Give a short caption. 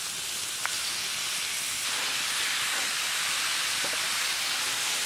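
Raw duck meat sizzling steadily as it fries in hot oil and spice paste in a metal karai, with a few faint scrapes of a metal spatula as it is stirred.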